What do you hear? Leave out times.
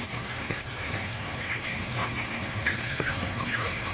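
Insects chirping steadily in a high, evenly pulsing drone, with a few faint higher chirps of birds or frogs mixed in.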